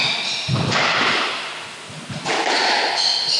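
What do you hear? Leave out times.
A squash rally.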